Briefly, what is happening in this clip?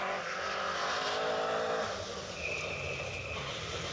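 Historic rally cars at full throttle on a loose gravel stage, passing one after another. The engines rev hard and the pitch drops sharply at each gear change or lift, over the hiss and rattle of gravel thrown from the tyres.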